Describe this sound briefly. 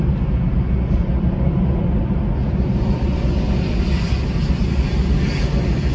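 Distant low rumble of a Lufthansa Airbus A330-300 jet airliner's engines (Rolls-Royce Trent 700s) in flight, heading away and fading slightly.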